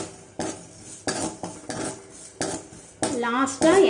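Steel ladle stirring and scraping seeds around a dry metal kadai, with a sharp scrape or clink about twice a second as the spices are dry-roasted.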